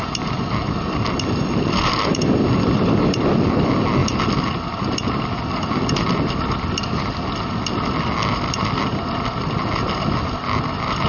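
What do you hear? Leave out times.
Riding noise of a bicycle heard through a handlebar-mounted GoPro Hero 2.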